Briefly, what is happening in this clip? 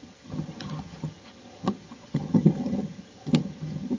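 Bicycle rattling and knocking over a bumpy sandy dirt track, with irregular sharp jolts.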